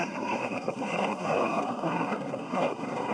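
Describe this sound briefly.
Atomic 4 four-cylinder gasoline inboard engine running steadily under way as it is run up toward 2,000 rpm.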